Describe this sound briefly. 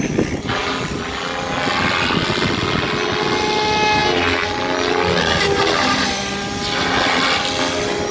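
Compass eXo electric RC helicopter flying aerobatics with its rotor head governed at about 2350 rpm: the rotor blades and motor whine keep rising and falling in pitch as the blades load and unload through the manoeuvres.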